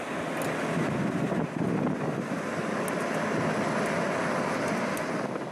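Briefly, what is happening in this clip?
John Deere 1050J crawler dozer's diesel engine working under load as its big chip blade pushes wood chips, with irregular knocks and scraping.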